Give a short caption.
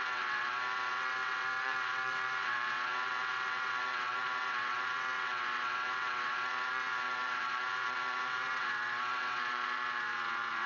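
D-C Tornado Twin 5cc two-stroke glow engine, a boxer twin whose cylinders fire together, running steadily at about 7,700 rpm with its propeller spinning.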